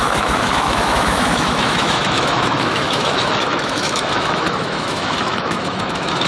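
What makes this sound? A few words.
steam train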